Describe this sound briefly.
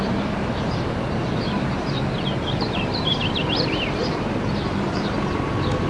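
Outdoor city ambience.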